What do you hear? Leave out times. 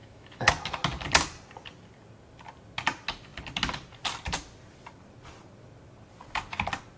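Computer keyboard keys clicking in short bursts of typing, about four bursts with quiet pauses between them.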